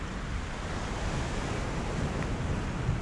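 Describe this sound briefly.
Sea waves washing onto a shore: a steady surf sound with no breaks.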